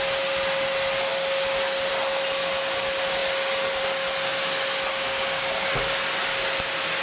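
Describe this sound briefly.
Vacuum cleaner running steadily: a constant motor whine at one pitch over the hiss of the airflow.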